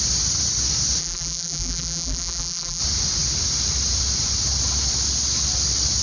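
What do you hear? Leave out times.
Steady, high-pitched chorus of insects, continuous and unbroken, with a low steady rumble underneath.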